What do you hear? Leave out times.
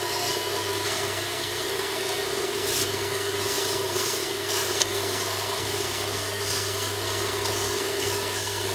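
Wood lathe motor running steadily with a low hum, while a skew chisel cuts into the spinning wooden spindle now and then.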